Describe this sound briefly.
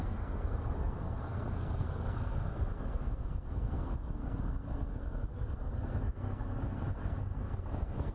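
A Yamaha XTZ 250 Ténéré's single-cylinder engine under way, heard through heavy wind rumble on a helmet-mounted microphone.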